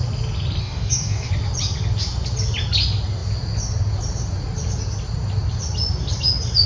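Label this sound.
insects and birds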